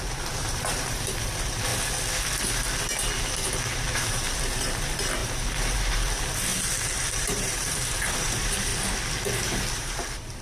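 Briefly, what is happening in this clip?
Cluster beans sizzling as they fry in a steel kadai, with a spatula scraping and clinking against the pan as they are stirred.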